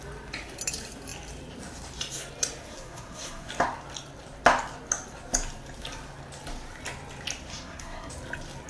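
Bare hand mixing mutton biryani on a ceramic plate: soft rustle of rice with scattered sharp clinks as the ringed fingers knock the plate, two of them louder around the middle.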